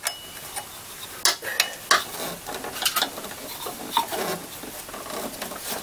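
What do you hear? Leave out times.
Scattered sharp metallic clicks and clinks of hand tools tightening the bolts on a water pump pulley, with a long screwdriver wedged between the bolt heads to keep the pulley from turning.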